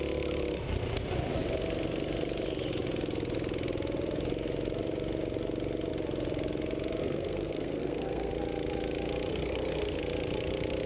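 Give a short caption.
Go-kart engine running under load, heard from the driver's seat, its pitch rising and falling with the kart's speed.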